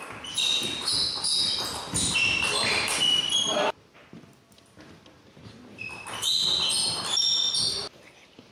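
Two table tennis rallies in a hall with a wooden floor: the ball clicks off the bats and table, and shoes squeak sharply on the floor. A longer rally runs for a few seconds, then comes a pause, then a shorter rally.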